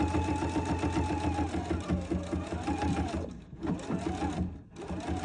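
Sewing machine running fast, stitching binding onto a knit dress edge through a quilt binder attachment. The motor dips twice near the end, slowing or pausing for a moment, then picks back up.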